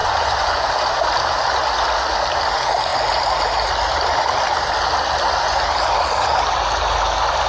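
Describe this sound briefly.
Steady rush of flowing water, an even unbroken sound with no pauses.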